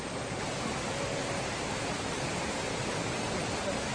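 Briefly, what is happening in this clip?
Steady rush of water from a nearby waterfall, an even hiss growing slightly louder.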